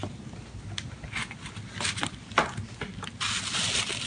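Ribbon and cardboard rubbing and scraping as a gift box is untied and opened, with scattered small clicks. About three and a half seconds in comes a louder rustle of tissue paper being unfolded.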